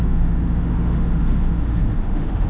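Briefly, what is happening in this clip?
Hino Poncho minibus's four-cylinder diesel engine heard from inside the cabin, idling steadily while stopped.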